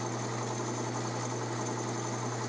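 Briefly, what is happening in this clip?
12-inch Atlas lathe running under power, a steady machine hum with a strong low drone, while a tool turns the outside of a brass flywheel.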